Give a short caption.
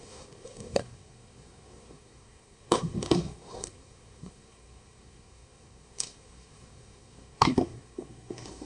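Close-miked folding pocket knife slicing the seals on a cardboard box, in several short, sharp crackling cuts with quiet between.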